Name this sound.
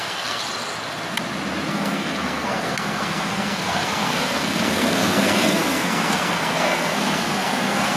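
traffic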